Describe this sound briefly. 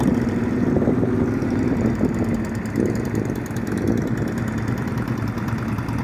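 Several motorcycle engines idling and pulling away at low speed in a group, including the camera bike's own engine. The engine note rises and falls with the throttle, and three sharp clicks come through along the way.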